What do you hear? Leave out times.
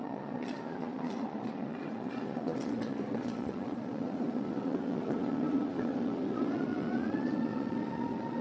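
Tatra T3 trams running slowly over street track, a steady rumble with wheels squealing in thin high tones that glide in pitch on the tight curves.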